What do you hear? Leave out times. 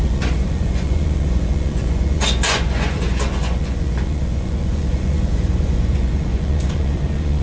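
A machine runs with a steady low hum, with a few light clicks and taps from handling the pipe.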